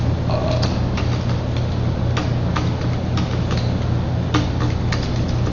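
Computer keyboard keys clicking in irregular runs as a command is typed, over a steady low hum.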